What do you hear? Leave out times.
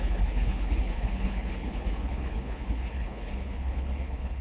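Low steady rumble heard inside a stationary car's cabin, fading slowly, with a few faint light ticks scattered through it.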